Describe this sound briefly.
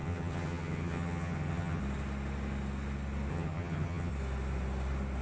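Hydraulic excavator's diesel engine running steadily while the boom and bucket dig mud out of a ditch, heard from the operator's cab. A higher tone comes and goes over the engine note, with a few brief knocks.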